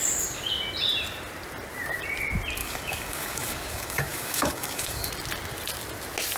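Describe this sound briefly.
Logs being handled and set onto a stacked log crib.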